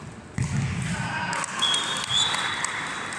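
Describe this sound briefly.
Futsal match sounds in an echoing sports hall.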